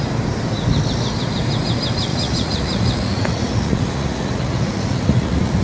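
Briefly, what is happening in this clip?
Wind buffeting the microphone, with a small bird chirping above it.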